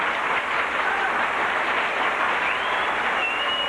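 Studio audience applauding, a steady dense clapping that holds at an even level.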